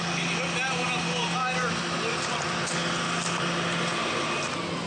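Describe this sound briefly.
Volvo crawler excavator's diesel engine running steadily.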